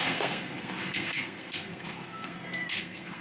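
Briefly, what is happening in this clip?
Dry twigs and thorny branches rustling and snapping as they are broken by hand for kindling, in a string of irregular sharp cracks. A few faint bird chirps sound in the background.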